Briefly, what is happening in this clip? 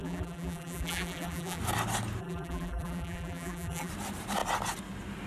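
Chef's knife slicing a tomato on a bamboo cutting board: about four separate cuts, each ending in a knock of the blade on the wood.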